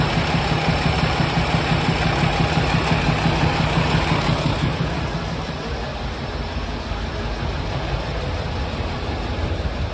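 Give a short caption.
Freightliner Cascadia semi tractor's diesel engine idling, heard up close at the open hood with a fast, even rumble.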